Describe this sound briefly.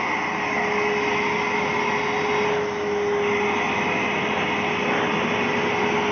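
Aardee canister vacuum cleaner switched on.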